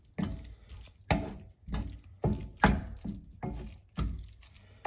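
Spatula scraping and knocking against a frying pan while stirring scrambled eggs, about two strokes a second, to melt cheese into them.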